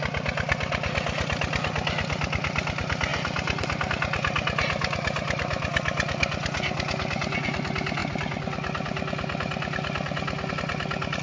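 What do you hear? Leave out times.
Kubota RT140 Plus walking tractor's single-cylinder diesel engine running steadily under load as it pulls a disc plough through wet soil, its firing pulses rapid and even.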